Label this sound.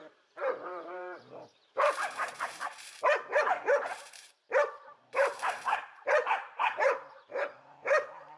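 welder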